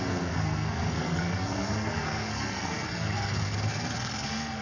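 Engines of several small demolition-derby trucks revving and easing off, their pitch rising and falling again and again, over a steady din of the crowd.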